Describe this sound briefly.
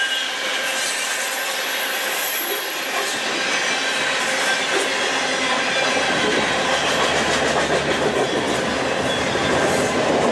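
Loaded covered hopper cars of a heavy potash train rolling past at track speed: a steady rumble and clatter of steel wheels on the rails, with thin, high wheel squeal held over it.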